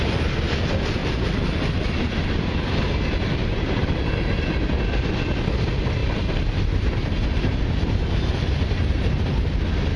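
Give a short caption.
Freight cars of a mixed freight train rolling past: a steady rumble of steel wheels on rail with clickety-clack over the rail joints.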